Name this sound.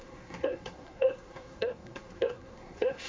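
heart monitor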